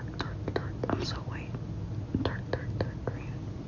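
Soft, close breathy mouth and whisper-like sounds with a string of faint, sharp clicks, about ten spread unevenly over four seconds.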